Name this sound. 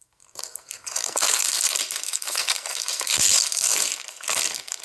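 shrink wrap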